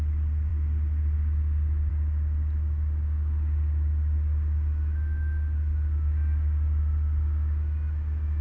Köln Deutz, Germany - ship drone, traffic and a radio
the heavy drone of a passenger ship 100m away is still very present, and mixes with traffic sounds from the nearby Severins-bridge. a radio is playing somewhere on the boat in front of me.
(Sony PCM D50, DPA4060)